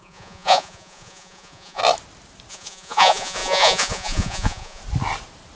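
Harsh, barking animal calls: two short ones about a second apart, then a longer run of several calls close together near the end.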